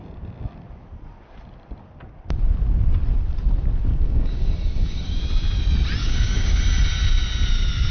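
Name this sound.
drill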